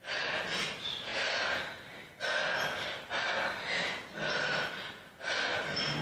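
Heavy, rhythmic breathing of an athlete working hard through squatting reps: forceful gasps and exhalations about once a second, some with a short voiced grunt.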